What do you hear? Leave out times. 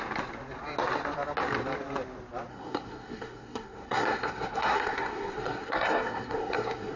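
Frontenis rally.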